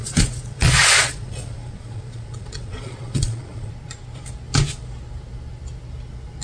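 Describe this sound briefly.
Yellow snap-off craft knife cutting and picking at thin paper.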